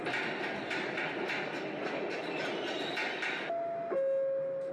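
New York City subway car running, with a steady rumble and regular rattling clacks from the wheels and car body. Near the end this gives way to two steady tones, the second one lower.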